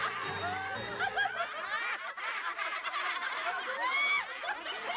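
A flock of sheep laughing: many overlapping bleating snickers and chuckles, with one louder laugh about four seconds in.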